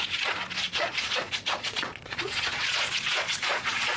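Yellow latex twisting balloon squeaking and rubbing as hands squeeze it, a run of irregular squeaks while the air is squished along the balloon back toward one end.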